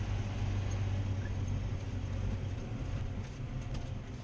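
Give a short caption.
John Deere 7530 tractor driving on a road, heard from inside its cab: the six-cylinder diesel engine gives a steady low drone.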